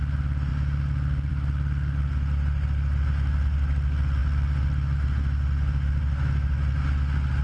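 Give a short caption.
Aeronca light plane's engine and propeller running steadily in flight, a loud, even drone heard from a camera mounted outside the airframe.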